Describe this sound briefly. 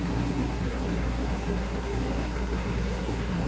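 A steady low hum with an even background hiss, unchanging throughout.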